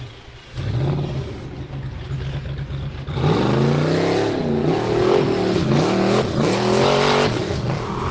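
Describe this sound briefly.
A rock bouncer's engine revving in repeated bursts as it climbs a rocky hill, its pitch rising and falling with each blip of the throttle.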